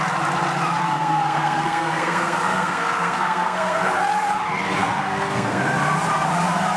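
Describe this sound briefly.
Several Bangerstox stock cars racing on an oval, engines revving up and down as they pass, with tyres squealing as the cars slide through the bend.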